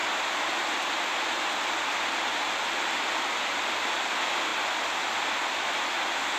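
Steady, even hiss with no pitch, starting suddenly and holding one level.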